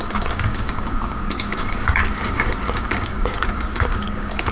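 Computer keyboard keys tapped in quick, irregular clicks, faint against a low steady background hum.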